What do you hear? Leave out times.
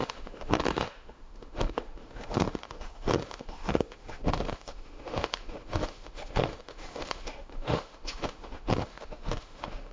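A person biting and chewing crushed ice.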